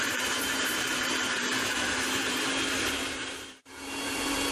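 Electric mixer grinder with a stainless-steel jar running at full speed, wet-grinding green chutney with a steady motor whine. Just under four seconds in it stops abruptly, then spins back up and runs on.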